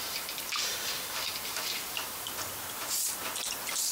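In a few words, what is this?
brush scrubbing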